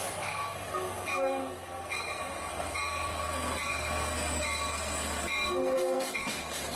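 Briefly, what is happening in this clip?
Long Island Rail Road train sounding its horn in two long blasts as it approaches the grade crossing, the chord dropping slightly in pitch as it nears.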